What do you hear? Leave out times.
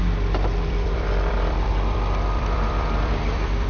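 1960 Ford Thunderbird's power convertible top mechanism lowering the top into the trunk.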